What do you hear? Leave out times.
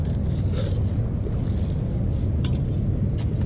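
Steady low rumble of wind buffeting the microphone on an open beach, with short scrapes and clicks now and then.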